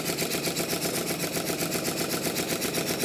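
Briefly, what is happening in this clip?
Model Stuart Triple triple-expansion steam engine running on compressed air, with its engine-driven vacuum pump and water pump still connected, giving a rapid, even mechanical beat. It is running smoothly now that the intermediate cylinder's expansion link is supported.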